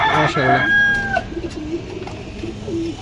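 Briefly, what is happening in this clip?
Domestic pigeons cooing over and over in short, low, arched calls.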